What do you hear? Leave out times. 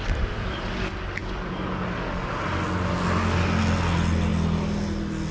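A motor vehicle passing on the road.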